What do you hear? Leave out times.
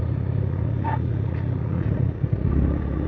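Small motorcycle's engine running at low, uneven revs while riding downhill on a rough road, with scattered small clicks and rattles from the bike.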